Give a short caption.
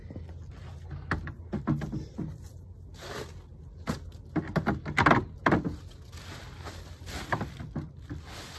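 Irregular crunching and rustling of fallen leaves being trodden and handled inside a wooden pallet-collar planter.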